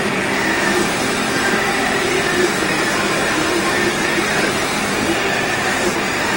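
A steady rushing noise with a faint hum under it.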